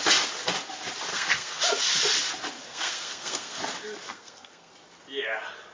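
Mylar water-powered blimp toy fed by a garden hose: a short hiss of water spray about two seconds in and scattered bumps and crinkles as the balloon knocks about on the grass, with wordless voice sounds and a short falling cry near the end.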